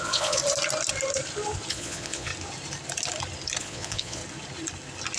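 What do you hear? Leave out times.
Water heating to the boil in a steel pot on a gas stove, with scattered clicks, pops and a few sharper knocks.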